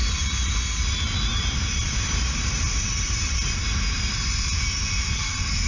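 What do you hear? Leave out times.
Zipline trolley's pulley wheels running fast along the steel cable, a steady high whine, over heavy wind rumble on the microphone.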